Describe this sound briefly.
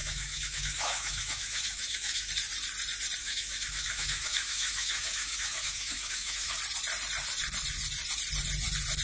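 Fast back-and-forth scribbling on drawing paper as a dark area is shaded in.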